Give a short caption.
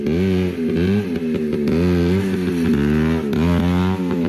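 TVS Max 100 motorcycle's single-cylinder engine blaring through a large metal trumpet horn fitted to its silencer outlet, very loud and strongly pitched.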